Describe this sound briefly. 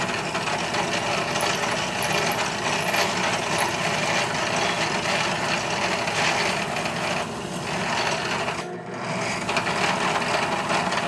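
Drill press running steadily while a small bit drills pin holes through a clamped block.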